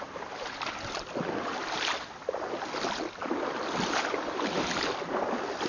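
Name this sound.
wading water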